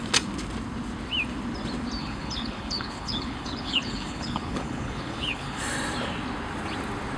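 Small songbirds calling: a short chirp repeated about every second and a half, with thinner, higher notes between, over a faint steady background.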